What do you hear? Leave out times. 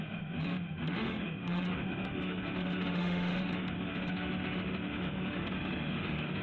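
Supercharged alcohol-burning engine of a fuel altered drag car idling roughly, heard from inside the cockpit.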